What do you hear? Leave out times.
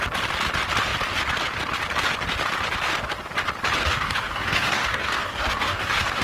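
Wind rushing over the microphone of a motorcycle at motorway speed: a loud, steady rush full of crackling buffets, with road and engine rumble underneath.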